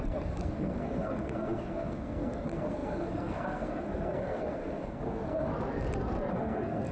Кировоградская ул., влад, Москва, Россия - Buying greens at the market
Buying greens at the market. There are few people there because of the New Year's holidays.
8 January 2022, 16:00